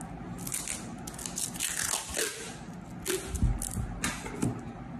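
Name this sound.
packing tape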